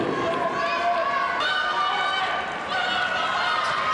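Handball game court sound: players running on the hard court with sneakers squeaking in short high squeaks, over the steady murmur of the arena crowd.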